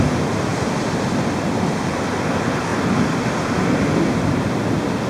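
Steady rushing hiss of a heavy thunderstorm downpour, with soft swells of wind now and then.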